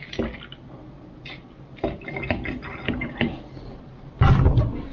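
Plastic bottle of alcohol and potash solution being handled, with small clicks and faint liquid sounds. A loud thump comes near the end.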